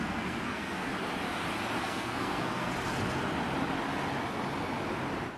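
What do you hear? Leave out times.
Red double-deck S-Bahn train running over a railway bridge: a steady rushing rumble of wheels on rails.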